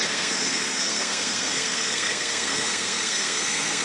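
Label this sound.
blender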